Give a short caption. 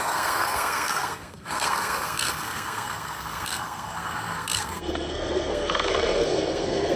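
Tamiya XV-01 electric 1/10-scale RC rally car sliding and spinning on loose dirt, its tyres scraping and scrabbling through the surface.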